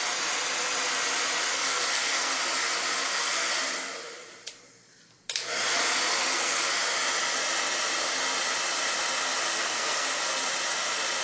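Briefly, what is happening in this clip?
Handheld hair dryer blowing steadily.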